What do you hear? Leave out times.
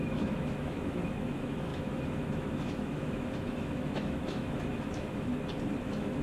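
Afghan hound eating from a bowl: faint, scattered clicks and smacks of chewing and of teeth on the dish, over a steady low rumble with a faint steady hum.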